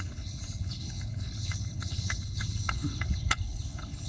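Irregular light clicks of a screwdriver working at a small plastic battery-powered toy train held in the hand, over a steady low rumble.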